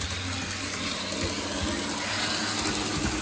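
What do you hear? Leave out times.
Athearn PA-1 HO-scale model diesel locomotive running along the track on DC power: the small electric motor and gears whine with a pitch that wavers up and down over a low rumble of the wheels on the rails.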